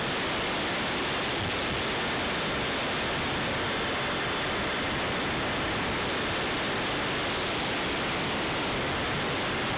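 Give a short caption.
Loud, steady rush of airflow and propeller noise from an RC Tiger Moth biplane model in flight, picked up by a small camera mounted on the plane, with a faint steady motor hum under the noise.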